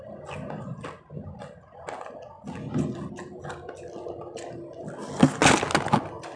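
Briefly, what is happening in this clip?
Close-miked crunching and chewing of refrozen powdery ice.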